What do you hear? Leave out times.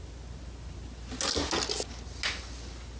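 Handling sounds of a tape measure and a plastic level on a pine board.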